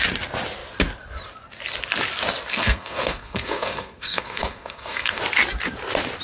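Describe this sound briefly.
A run of sharp hand slaps from an exercise routine.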